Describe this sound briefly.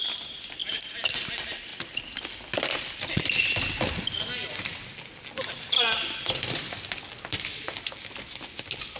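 A futsal ball being kicked and bouncing on a hardwood gym floor, the impacts echoing in the hall, with short high squeaks of sneakers on the floor and players shouting.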